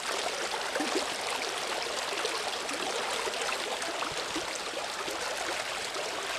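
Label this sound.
creek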